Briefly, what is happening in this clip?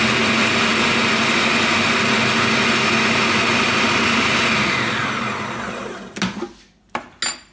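A food processor whirs through shortcrust pastry crumbs (flour, salt, butter and shortening) while iced water is spooned in to bring the dough together.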